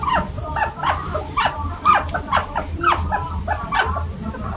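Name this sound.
guinea pig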